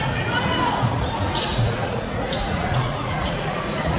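A basketball bouncing on a hardwood gym floor, with a few sharp strokes, against the hum of voices in a large gymnasium.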